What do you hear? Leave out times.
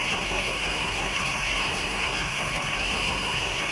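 Steady low hum of an idling vehicle engine under an even hiss, unchanging throughout.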